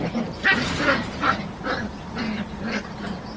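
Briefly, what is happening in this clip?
San'in Shiba puppies play-fighting: a string of short, high yaps and squealing yelps.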